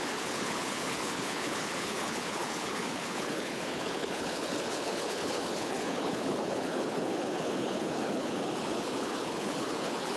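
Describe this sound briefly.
Ocean surf breaking and foamy swash washing up over the beach sand: a steady rushing of water that swells and eases with the waves.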